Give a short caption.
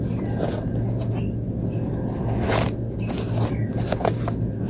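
A cardboard-and-paper mailer being handled and pulled open by hand.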